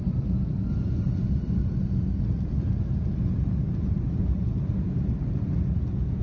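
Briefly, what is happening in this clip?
Airbus A330-200 jet engines heard from inside the cabin while the airliner taxis.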